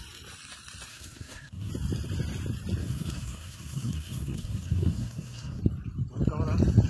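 Rubbing and low rumbling handling noise on a chest-worn camera's microphone, starting about one and a half seconds in as the wearer moves, with a man's voice near the end.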